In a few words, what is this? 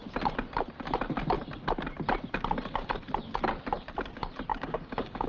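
horse hooves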